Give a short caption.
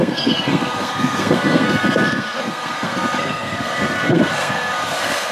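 Outdoor ambience: a steady distant engine drone holding several even tones.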